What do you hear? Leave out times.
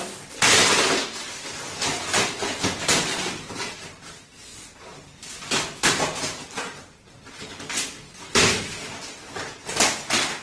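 Corrugated cardboard box and its packing tape being torn open by hand.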